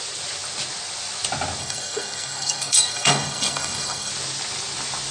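Rings of yoyo dough frying in hot oil in a pan, a steady sizzle. About two and a half seconds in come two sharp metal clicks, with a few fainter ones after, as forks knock against the pan while turning the rings.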